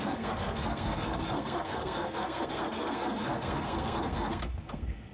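Ford 4000 tractor's three-cylinder diesel engine running with a rapid, even clatter, dropping away sharply near the end.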